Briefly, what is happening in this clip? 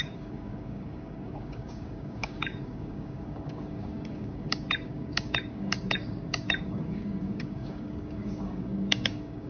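Plastic buttons on a children's instant-print camera clicking as they are pressed, a couple of dozen short clicks at irregular intervals, some in quick runs, over a steady low hum.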